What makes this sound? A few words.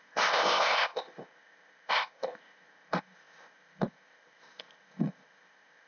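mouse click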